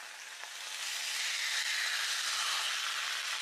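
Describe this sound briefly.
Marinated pork ribs sizzling in oil in a hot frying pan.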